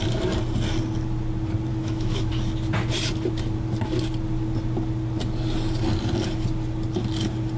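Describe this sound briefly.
Pen-style craft knife drawn along the edge of a box, slicing through cardstock in several passes to trim off a strip: faint, irregular scratchy strokes with a few light clicks.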